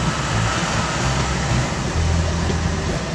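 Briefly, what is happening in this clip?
Heavy rain falling on a car's roof and windshield, heard from inside the cabin as a steady hiss, over the low drone of the car's engine and tyres on the wet road.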